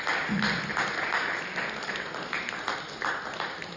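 Audience applauding, many hands clapping in a dense, even run.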